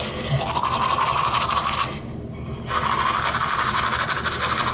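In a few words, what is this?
toothbrush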